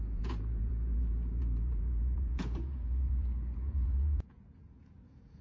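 Low, steady rumble of an idling vehicle engine, with two short sharp knocks of tools or metal parts. The rumble cuts off suddenly about four seconds in.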